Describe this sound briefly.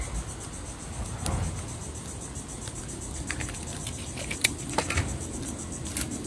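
A steady high, pulsing chirr of insects, with a few short crackles and taps of paper and tape being handled on a table.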